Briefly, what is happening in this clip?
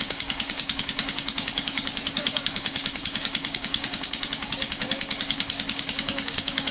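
Petter diesel engine running steadily at constant speed, fuelled on pure jatropha oil, with an even, fast firing beat and a steady hum.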